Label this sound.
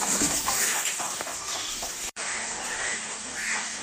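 chicken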